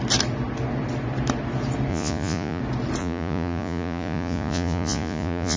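Trading cards being handled and laid down on a tabletop: a scattering of faint, short clicks and rustles over a steady low hum.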